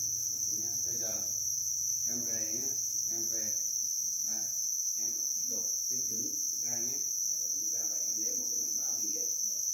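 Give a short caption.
Dense, unbroken chorus of many farmed black crickets chirping in their breeding trays, a steady high-pitched trill.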